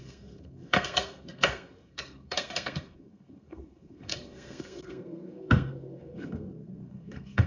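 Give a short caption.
Workshop handling sounds while mounting feet are fitted to a small gasoline generator: metal clinks, knocks and taps as parts and fasteners are handled.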